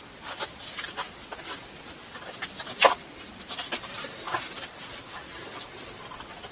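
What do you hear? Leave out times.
Canvas keys (wedges) being fitted into the corner slots of a wooden canvas stretcher frame by hand: scattered small clicks and taps.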